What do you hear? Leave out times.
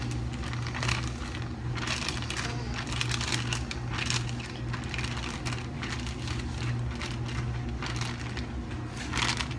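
Plastic zip-top bag crinkling in irregular bursts as it is squeezed and kneaded by hand, with glue and liquid starch inside starting to set into putty. A steady low hum runs underneath.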